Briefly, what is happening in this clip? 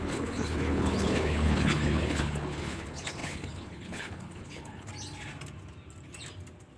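Junglefowl pecking and scratching among rubble, a scatter of small clicks and taps.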